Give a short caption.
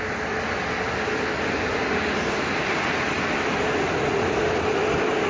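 Automatic tunnel car wash machinery running.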